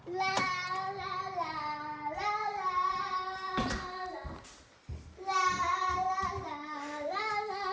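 A young girl singing "la la la" in two long phrases of held notes that step down and back up, with a short break about five seconds in.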